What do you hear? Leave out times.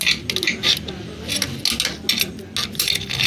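Irregular light metallic clicks and clinks of steel parts being handled and fitted inside an industrial high-speed sewing machine, as the presser-foot lifter rod is put in place.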